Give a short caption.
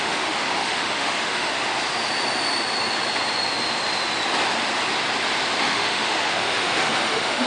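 Flood-swollen river rushing fast through its concrete channel and spilling over the bank after heavy rain: a steady, even roar of turbulent water.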